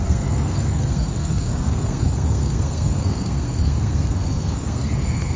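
Insects chirping outdoors, a steady high buzz with regular chirps about two a second, over a steady low rumble. A few short higher chirps stand out near the start and toward the end.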